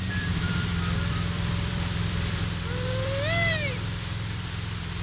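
Motorboat engine running with a steady low drone under the hiss and rush of its churning wake. About three seconds in, a voice calls out once, rising then falling in pitch.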